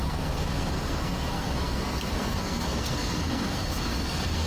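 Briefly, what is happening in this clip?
Heavy rain hitting a car's windshield and roof while driving, with tyres hissing on the wet road.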